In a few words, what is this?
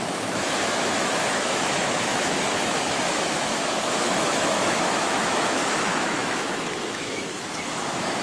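ocean waves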